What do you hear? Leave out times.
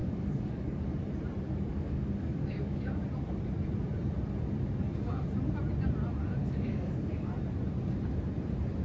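Steady low rumble and rolling noise of an electric passenger train running, heard from inside the carriage.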